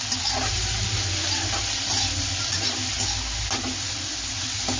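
Sliced onions and chopped tomatoes sizzling in hot oil in a pan as a spatula stirs them: a steady hiss, with sharp taps and scrapes of the spatula against the pan about once a second. This is the onion-tomato base being fried for egg bhurji.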